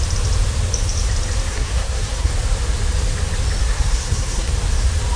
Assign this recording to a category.
Soundscapes > Nature